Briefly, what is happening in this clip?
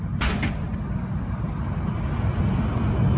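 Van on fire.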